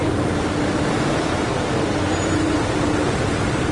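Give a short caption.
Street traffic noise from a line of emergency vehicles, their engines running at idle and low speed, with a steady low hum.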